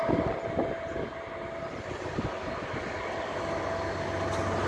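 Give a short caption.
Jet airliner engines.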